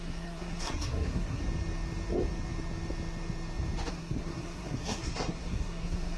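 Interior running noise of a subway car: a steady low hum and rumble, with occasional sharp clicks.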